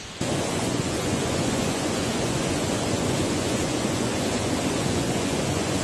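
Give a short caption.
Mountain stream rushing over rocks.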